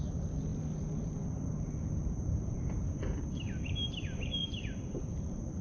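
Riverside insects keep up a steady high-pitched drone, and a bird calls a quick phrase of three short falling notes about three and a half seconds in, over a low rumble.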